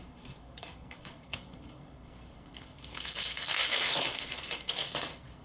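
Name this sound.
card pack wrapper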